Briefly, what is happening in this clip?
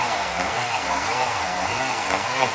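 Two-stroke chainsaw ripping lengthwise through an ulin (Borneo ironwood) log, the engine labouring under load with its pitch wavering.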